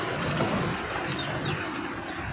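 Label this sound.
goat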